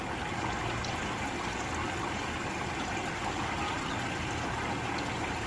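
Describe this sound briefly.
Steady trickle of water circulating in a backyard aquaponics fish tank.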